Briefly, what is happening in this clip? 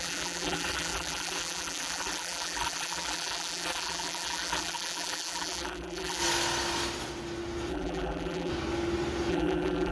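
Manual chain hoist being hand-pulled to raise an engine block: its chain rattles through the hoist with rapid, even ratchet clicking over a steady machine hum.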